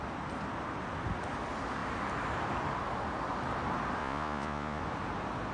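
Steady road traffic noise, a continuous hum that grows a little louder in the middle and eases off again.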